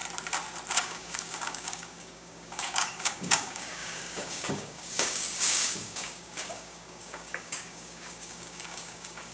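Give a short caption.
Cats pawing, clawing and climbing on a cat tree with sisal-rope posts.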